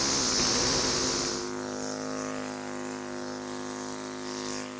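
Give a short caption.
Pneumatic air hammer with a carbide-tipped chisel chipping into a stone block, set to low pressure.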